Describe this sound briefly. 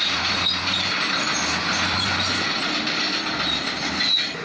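Crawler bulldozer at work: its steel tracks squeal and rattle steadily over the running engine.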